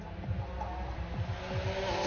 Towcester, UK - british motorcycle grand prix 2022 ... moto grandprix ...
british motorcycle grand prix 2022 ... moto grandprix free practice three ... bridge on wellington straight ... dpa 4060s clipped to bag to zoom h5 ... plus disco ...
England, United Kingdom, 6 August 2022